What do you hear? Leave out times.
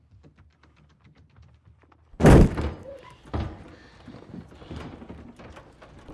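A run of faint, quick ticks.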